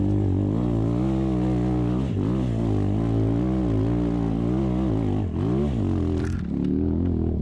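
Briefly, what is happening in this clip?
Chinese-made enduro motorcycle engine revving up and down over and over under load on off-road hill climbs.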